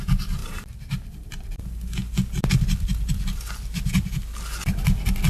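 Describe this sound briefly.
A knife cutting through a lemon and carving into its halves on a plastic cutting board: irregular crunching and scraping of the rind and flesh, with taps of the blade on the board.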